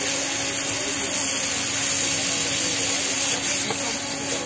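Steady rushing noise of a street-stall gas burner under a large pan, with momos in sauce sizzling in the pan.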